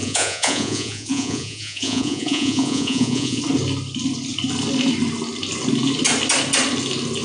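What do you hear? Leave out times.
Tap water running into a bathroom sink and splashing over hands as a young Alexandrine parakeet is washed under the stream.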